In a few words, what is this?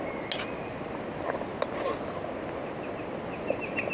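bird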